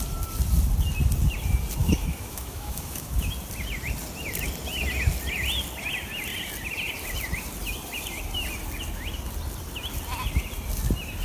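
Pasture ambience: many small birds chirping on and off throughout, over a low rumble of wind on the microphone.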